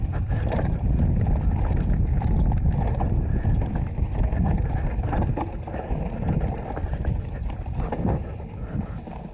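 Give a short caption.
Full-suspension mountain bike descending a rough trail: tyres rumbling over dirt and rock, with the bike knocking and clattering over bumps throughout. Wind buffets the helmet-mounted camera's microphone.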